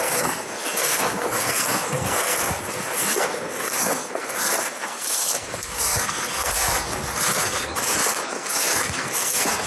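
Footsteps swishing through long grass, about two steps a second.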